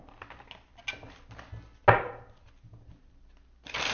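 Tarot cards being handled on a table: light clicks and rustles of cards, with one sharp knock about two seconds in, as a card or the deck is put down.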